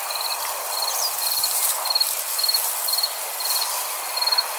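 Insect chirping: short, high, trilled chirps repeating about twice a second over a steady background hiss.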